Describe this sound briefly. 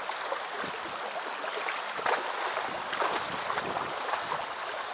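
Shallow, fast-flowing rocky river running, a steady rush of water with a few brief sharper splashes.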